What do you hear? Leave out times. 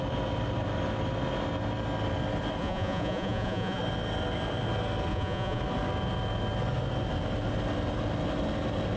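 A helicopter's turbine engine and rotor running steadily on the ground, heard from inside the cabin.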